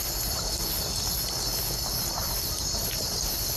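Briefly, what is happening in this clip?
Wood bonfire crackling, with scattered sharp pops, under a steady chorus of night insects such as crickets: one very high, evenly pulsing chirp and a lower, steadier trill.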